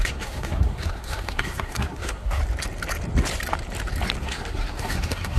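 Quick, irregular footsteps hurrying down a dirt forest trail, with a low rumble underneath.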